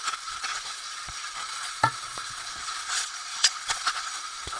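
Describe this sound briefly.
Gear knocking and clicking against the metal pump guide rails, chain and pipes of a pump pit. The irregular sharp knocks sit over a steady crackling hiss.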